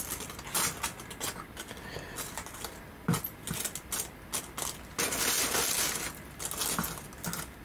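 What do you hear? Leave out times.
Dry leaves crinkling and crackling as they are handled and laid onto damp moss.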